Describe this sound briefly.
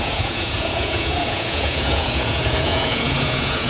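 Electric model railway locomotive running on the track with a train of coaches: a steady, slightly wavering motor whine over the rumble of wheels on the rails, with a high hiss.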